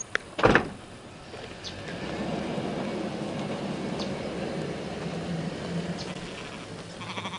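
A pickup truck pulling away: a sharp thump about half a second in, then the truck's engine and tyres run steadily for several seconds and fade near the end. A sheep bleats briefly near the end.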